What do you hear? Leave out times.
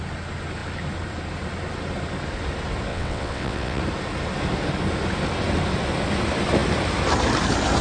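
Toyota Fortuner 3.0 D-4D turbodiesel driving through a shallow, rocky stream, its tyres splashing and churning the water. The sound grows louder as the vehicle comes close.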